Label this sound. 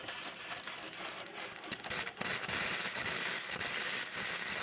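steam wand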